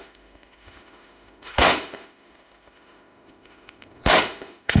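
9mm pistol shots: three sharp reports, one about two seconds in and two more in quick succession near the end, each with a short ringing tail.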